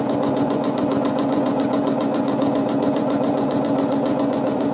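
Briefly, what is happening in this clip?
Domestic sewing machine running steadily at speed for free-motion quilting, its needle stitching in a fast even rhythm with the darning foot hopping.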